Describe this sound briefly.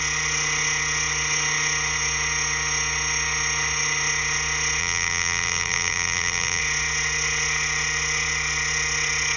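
Align T-Rex RC helicopter's motor and rotor head running at steady speed in flight, a loud, even, high whine heard from the camera mounted on the helicopter itself.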